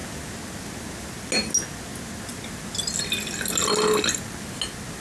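Sodium thiosulfate solution poured from a glass measuring cylinder into a glass conical flask. A couple of faint glass clinks come about a second in, then liquid splashes and trickles for about a second and a half, and a last small clink follows.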